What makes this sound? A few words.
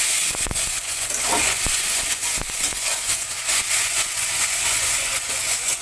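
frying food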